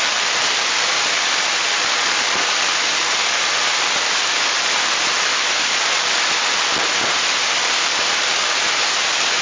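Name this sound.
Tesla coil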